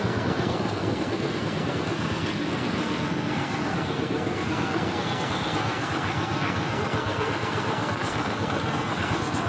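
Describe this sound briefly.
Motorcycle engine running steadily as it is ridden, with road noise.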